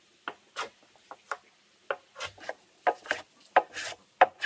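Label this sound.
hand saw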